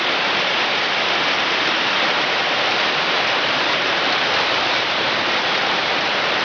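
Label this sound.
surf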